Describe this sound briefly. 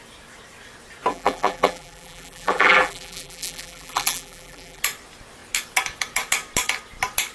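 A utensil clinking against a glass measuring cup as liquid cleanser is stirred in an ice bath.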